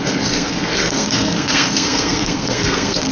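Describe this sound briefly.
German shepherd licking and lapping at a frozen ice lolly.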